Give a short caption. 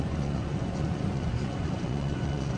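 Steady cabin noise of a passenger jet in descent.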